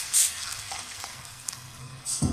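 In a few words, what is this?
water pouring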